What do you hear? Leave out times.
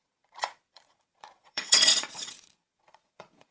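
Scattered small clicks and clinks from handling the LED strobe's metal case and clear plastic front cover as it is taken apart.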